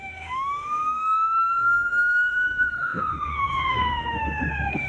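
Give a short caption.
Emergency vehicle siren wailing.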